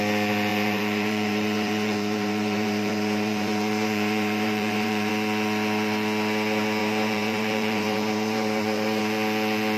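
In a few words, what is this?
fogging machine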